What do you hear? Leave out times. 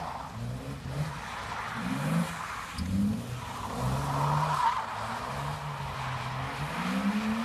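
BMW E36 M3's straight-six engine revving up and falling back again and again while the car drifts, with tyres squealing on and off on damp tarmac.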